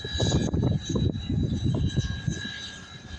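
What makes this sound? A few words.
ambient noise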